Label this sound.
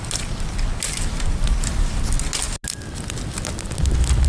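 fire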